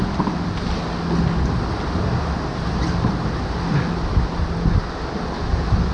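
Wind buffeting the microphone over choppy water, with a low steady hum and a few light knocks.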